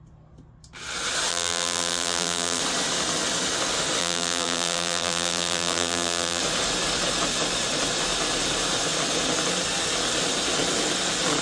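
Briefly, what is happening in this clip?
Bei & Hong brushless 6-inch mini chainsaw cutting through a log.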